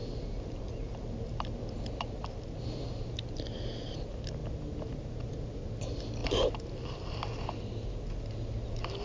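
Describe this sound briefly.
Soft handling noises from hands holding a hooked largemouth bass that has swallowed the lure: scattered small clicks and rustles over a low steady hum.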